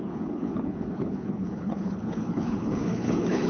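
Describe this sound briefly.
Small battery-electric ride-on locomotive running past on its track: the hum of its electric traction motor and sprocket chain drive with the wheels rolling on the rails.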